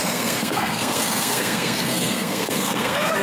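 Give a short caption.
A few light clicks of plastic hockey sticks against the puck and ice over a steady hiss.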